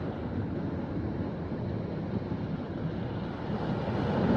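Steady sea and wind noise: open water washing and waves breaking, with some wind on the microphone.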